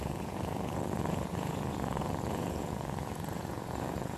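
Cats purring steadily during nursing, a mother cat with her kittens at her belly, very close to the microphone.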